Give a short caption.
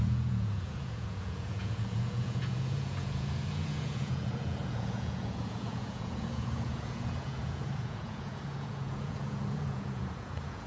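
A motor vehicle engine running nearby.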